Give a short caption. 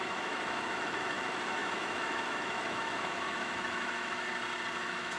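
Ikeda RM-1175 radial arm drill press's spindle drive and geared head (7.5 hp main motor) spinning up, running steadily with a gear whine.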